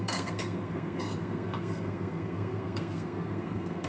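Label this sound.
spatula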